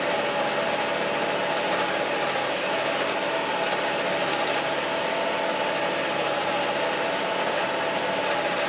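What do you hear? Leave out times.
2021 Kubota MZ755 tractor's diesel engine running at a steady speed, heard from inside the cab as the tractor drives slowly through tall grass.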